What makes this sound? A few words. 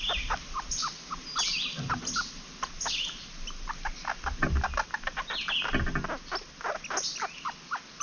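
squirrel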